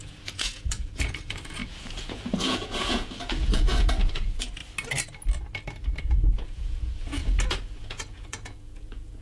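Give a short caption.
Metallic clicks, clinks and knocks from handling a Chiappa Little Badger, a break-action single-shot .22 LR rifle, as it is opened, loaded and closed on a shooting rest. The knocks come scattered.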